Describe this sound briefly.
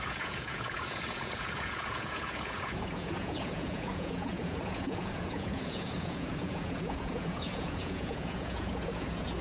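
Water trickling and running in a small stream, a steady splashing rush that jumps louder or quieter abruptly a few times.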